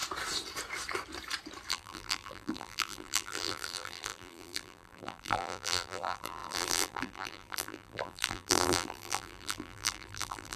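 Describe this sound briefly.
Close-miked eating sounds: wet chewing, lip smacking and noodle slurping, a dense run of irregular clicks and squelches with a few louder, longer moments.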